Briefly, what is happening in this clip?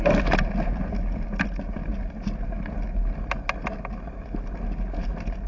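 Mountain bike riding over a gravel forest trail, heard from a camera carried along on the ride: a steady rumble of tyres on gravel and wind on the microphone, with frequent sharp clicks and rattles from bumps.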